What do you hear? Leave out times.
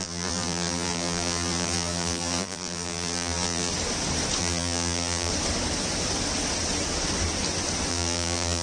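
Steady rushing of a swollen, fast-flowing floodwater river mixed with heavy rain.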